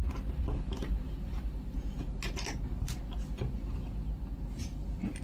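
Lego bricks clicking as plastic pieces are handled and pressed together: faint, irregular clicks at an uneven pace.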